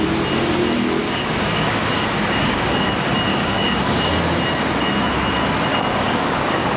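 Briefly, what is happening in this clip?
Busy city street ambience with steady road traffic noise.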